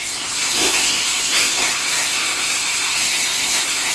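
Corded angle grinder with a wire wheel brush scouring old paint off a Willys MB Jeep's thin steel grille: the motor whines into speed at the start, then runs steadily under a loud, hissing scrub of wire on metal.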